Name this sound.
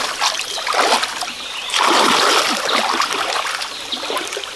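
water splashing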